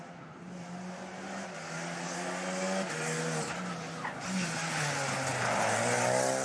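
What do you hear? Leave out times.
Rally car at speed on a special stage.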